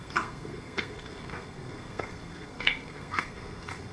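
A whole rotisserie chicken being torn apart by hand, mixed with quiet chewing: a string of short, soft, wet clicks and crackles, about one every half second.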